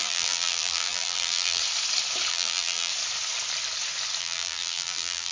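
Chopped tomato, garlic-ginger paste and bay leaves frying in hot oil in a metal kadhai: a steady sizzling hiss, with a spoon stirring and scraping the pan at first.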